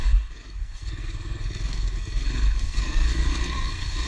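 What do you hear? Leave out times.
Honda CRF110 pit bike's small single-cylinder four-stroke engine running while being ridden.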